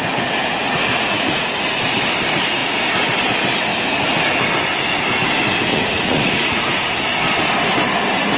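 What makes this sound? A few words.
freight train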